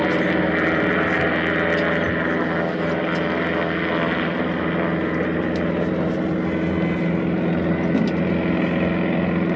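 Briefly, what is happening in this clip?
Piper Super Cub floatplane's engine and propeller at full takeoff power, a steady drone.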